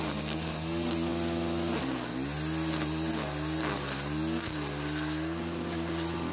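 Stihl FS 87 two-stroke brush cutter running at high revs while its trimmer head cuts grass. The engine pitch dips under load and recovers several times, most deeply about one and a half seconds in.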